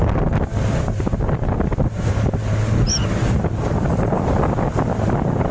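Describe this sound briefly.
Outboard motor of an inflatable speedboat running steadily under way, its low hum under heavy wind buffeting on the microphone and the rush and slap of water along the hull.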